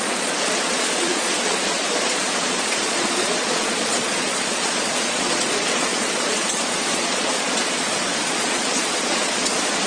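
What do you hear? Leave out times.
Steady rain falling: an even hiss with scattered faint drop ticks, unchanging throughout.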